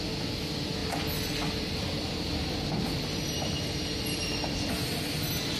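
Factory machinery humming steadily while an aluminium window frame is worked at a corner crimping machine, with metal-on-metal clicks and knocks: a sharp click about a second in, a duller knock near three seconds and a few lighter ticks.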